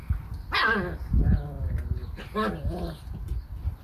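Young puppies barking: a loud short bark about a second in and a weaker one just before three seconds, with low bumping and rustling between them.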